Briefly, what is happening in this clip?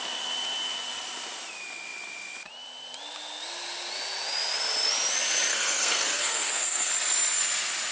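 RC model jet of the Su-27 Flanker type, its jet engine whining steadily, dipping briefly.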